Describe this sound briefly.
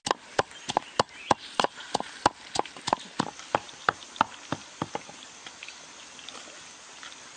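Pestle pounding chillies in a clay mortar.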